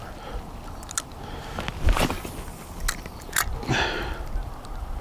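A few sharp clicks and crunching rustles close to the microphone as a spinning rod and reel are handled, with a brief swish a little after two seconds in.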